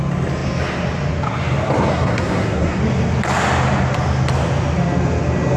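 Badminton rackets striking a shuttlecock in a rally: sharp hits about a second apart, over a steady low hum. A louder burst of noise comes just before the end.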